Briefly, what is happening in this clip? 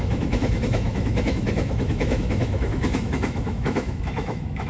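Freight train of empty flat wagons rolling past, the wheels clattering and rattling steadily over the rail joints.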